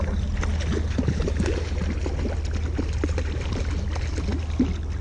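Stream water running steadily under a low rumble, with irregular small splashes and gurgles.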